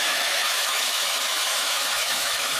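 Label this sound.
frying food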